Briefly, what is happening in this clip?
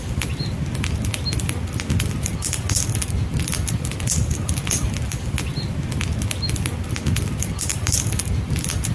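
Wood campfire crackling, with irregular sharp pops and snaps over a low steady rumble.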